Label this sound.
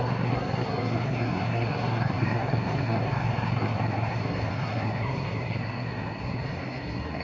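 traffic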